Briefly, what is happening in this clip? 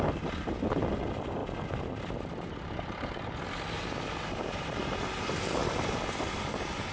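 1978 Case 580C loader backhoe's engine running steadily as the machine is driven and turned, with wind buffeting the microphone at times.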